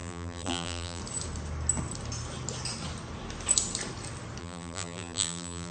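Close-miked eating sounds: chewing and lip smacks on a saucy spinach-coated chicken drumstick, with a few sharp clicks scattered through, over a steady low hum.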